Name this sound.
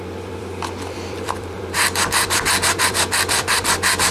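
sandpaper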